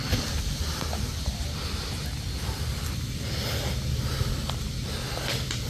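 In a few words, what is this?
footsteps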